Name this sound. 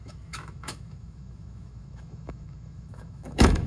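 car door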